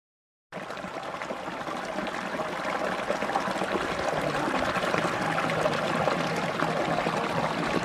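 Dark, sludgy wastewater pouring steadily from a pipe into a shallow pool. It fades in about half a second in and grows slightly louder.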